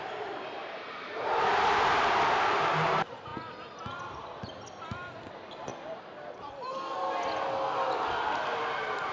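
Basketball game sound in a gym: a crowd cheering loudly for about two seconds, cut off abruptly, then a ball bouncing on the hardwood under shouting voices, with the crowd noise swelling again near the end and stopping suddenly.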